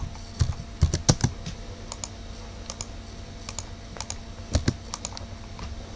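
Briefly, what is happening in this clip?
Computer keyboard keystrokes and mouse clicks, a scatter of separate taps.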